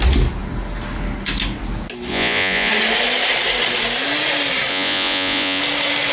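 Personal bullet-style blender pureeing boiled tomatillos, chiles and garlic into salsa verde. A couple of knocks as the cup is handled on the base. About one and a half seconds in, the motor starts, its whine rising in pitch as it spins up, then runs steadily.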